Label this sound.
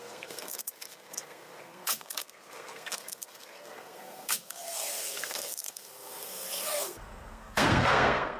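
rifle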